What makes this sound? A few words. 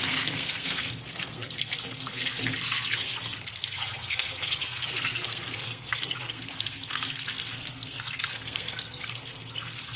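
frying chicken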